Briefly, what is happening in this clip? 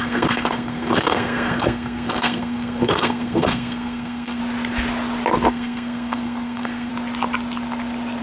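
A blue heeler (Australian cattle dog) gnawing on a large meaty bone: irregular sharp crunches and scrapes of teeth on bone.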